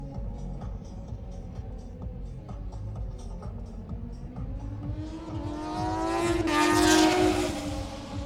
british motorcycle grand prix 2022 ... moto two free practice three ... bridge on wellington straight ... dpa 4060s clipped to bag to zoom h5 ... plus disco ...
6 August 2022, ~11:00